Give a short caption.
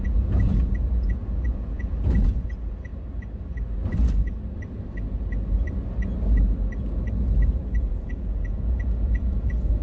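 Steady low road rumble heard inside a car's cabin as it drives along a concrete elevated toll road, made up of tyre and engine noise. A faint rapid ticking sits over it, with a few sharp knocks.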